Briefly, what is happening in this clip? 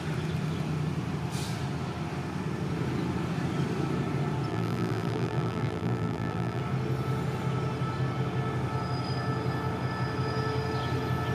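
Diesel-electric locomotive of the SRT's CRRC class (No. 5212) drawing a passenger train slowly into a station. Its engine drone grows louder as it nears.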